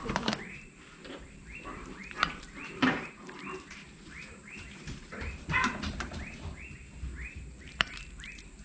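A small animal's short chirping call repeated about twice a second, with a few sharp clicks of a metal spoon against a china plate.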